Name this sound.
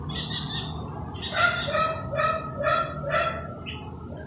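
chicken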